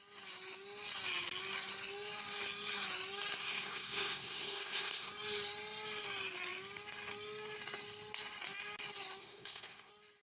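Small 12-volt battery-powered cordless brush cutter running and cutting grass: a steady electric-motor whine whose pitch dips slightly now and then as the spinning head takes on grass, over the hiss of blades or line whipping through the grass and a few sharp ticks from leaves and stems being struck.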